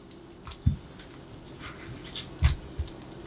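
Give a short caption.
A knife cutting along the backbone of a fresh black bream on a wooden cutting board.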